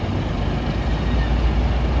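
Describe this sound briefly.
Diesel bus engines running as buses pull away at low speed: a coach's engine gives a steady deep drone.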